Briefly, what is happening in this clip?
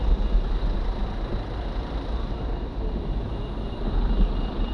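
Honda CMX500 Rebel's parallel-twin engine idling under a steady low rumble of street traffic.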